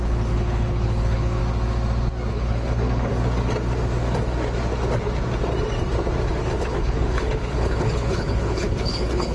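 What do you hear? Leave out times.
Heavy diesel engine running steadily close by.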